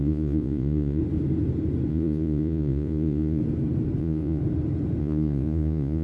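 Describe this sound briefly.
Steady low rumble of a jet airliner in cruise heard from inside the cabin: engine and airflow noise.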